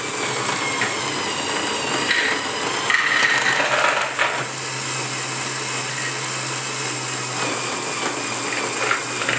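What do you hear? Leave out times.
LEGO container transporter machine running on one XL motor through a gearbox of LEGO gears and clutches: a steady motor whine with whirring plastic gears.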